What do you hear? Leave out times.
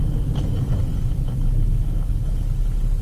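Steady low rumble of a car's engine and tyres heard from inside the cabin.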